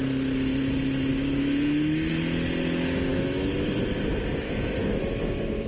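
Boat's outboard motor running at speed, its pitch rising gradually as the boat accelerates, over a steady rush of water and wind. It cuts off abruptly near the end.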